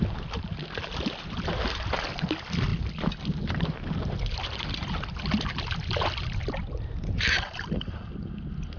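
Water sloshing and lapping, with irregular small knocks and one sharp, sudden sound about three-quarters of the way through.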